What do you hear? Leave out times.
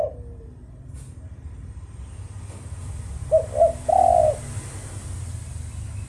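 Spotted dove (tekukur) cooing.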